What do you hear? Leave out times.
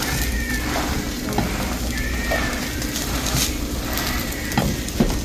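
Beaten eggs and a tortilla frying in a pan with a steady sizzle, while a spatula scrapes and knocks against the pan.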